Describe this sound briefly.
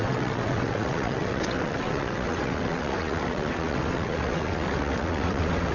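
River water rushing over rocks in a shallow riffle: a steady, even rush.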